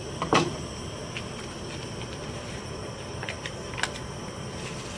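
Seasoning packet being slit open with a knife and handled: a sharp crinkle about half a second in, then a few light clicks and taps near four seconds, over a steady background hiss.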